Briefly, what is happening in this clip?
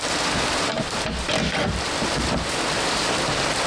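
Heavy rain coming down hard, a steady hiss.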